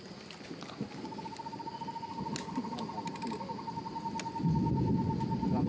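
An insect trilling steadily: a fast, even run of pulses on one high pitch that starts about a second in and keeps going. A few sharp ticks sound in the middle, and about two-thirds of the way through a louder low rumble joins the trill.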